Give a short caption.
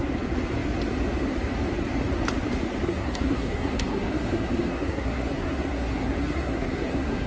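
Steady road and engine rumble inside a moving car.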